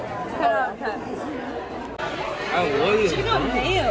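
Indistinct talking and chatter, with voices in conversation. The background changes abruptly about halfway through.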